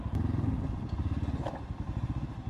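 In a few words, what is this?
motorcycle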